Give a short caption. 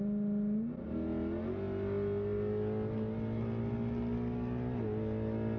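Ford Mustang GT's 5.0-litre V8 pulling hard under full acceleration, heard from inside the cabin.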